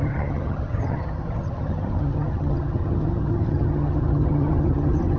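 Distant tour boat engine, a low steady drone that slowly grows louder, with a higher engine tone joining about one and a half seconds in.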